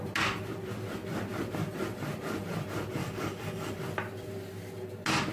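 Plastic rolling pin rolling out a round of börek dough on a floured countertop: soft rubbing and rolling, broken by two sharp knocks, about half a second in and near the end.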